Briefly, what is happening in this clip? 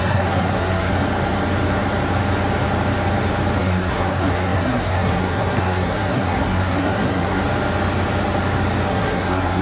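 Bus under way heard from inside the passenger cabin: a steady low engine and road drone with a faint, steady high whine over it.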